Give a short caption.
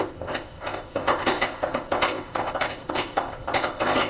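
Fingers scraping and rubbing chocolate paste off a meat grinder's perforated metal plate.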